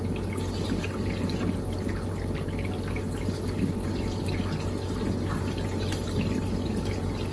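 Bosch dishwasher running mid-cycle on its Pots and Pans 70°C programme: a steady low pump hum under water spraying and splashing inside the tub, with small scattered ticks of drops.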